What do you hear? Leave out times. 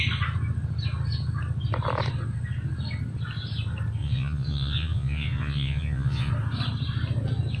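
Small birds chirping in short, scattered high notes.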